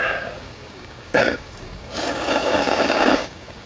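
A person eating ramen noodles: a short slurp at the start, a sharp click a little over a second in, then a long slurp of noodles and broth lasting about a second.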